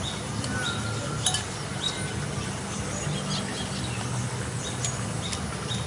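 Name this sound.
animal call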